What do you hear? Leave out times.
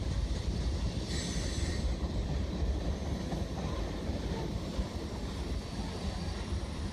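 Freight train of tank cars and hopper cars rolling across a steel girder bridge: a loud, steady rumble.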